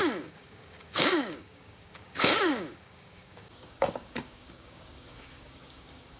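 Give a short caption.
Pneumatic impact wrench loosening the rear-cover bolts of a car AC compressor.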